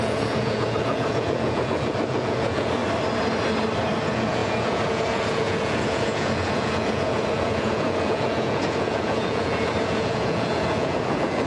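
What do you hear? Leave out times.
Double-stack intermodal well cars rolling past at steady speed: a continuous rumble and clatter of steel wheels on the rails, with a steady hum underneath.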